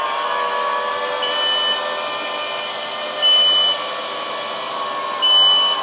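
DJI Dock 2's lid motors whining steadily as the two hinged lids swing open to the sides, the whine falling away near the end as they finish. A short, high warning beep sounds three times, about two seconds apart.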